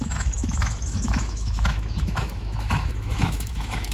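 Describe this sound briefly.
Hoofbeats of a ridden bay colt going around a sand arena: a steady run of dull thuds on the sand.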